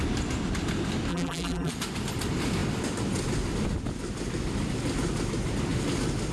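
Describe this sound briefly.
Kawasaki R188 subway train pulling into an elevated station: a loud, steady rumble of wheels on rail.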